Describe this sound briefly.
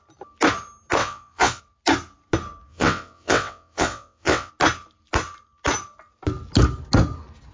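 Steel claw hammer driving nails through a climbing rope into a wooden two-by-four.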